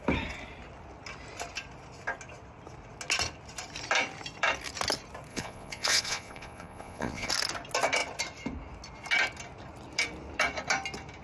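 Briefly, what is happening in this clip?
Metal clinking and clanking as a mini bike's muffler and exhaust are worked loose by hand and with tools: irregular sharp clicks and knocks.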